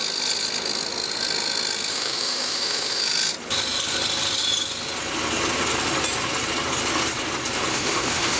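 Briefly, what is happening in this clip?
Wooden plate blank spinning on a wood lathe while a hand-held metal turning tool cuts into it, a continuous rasping scrape of wood shavings coming off.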